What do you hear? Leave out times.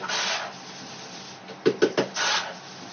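Hand cleaning: cloth and bedding rubbed and rustled in short bursts of quick strokes.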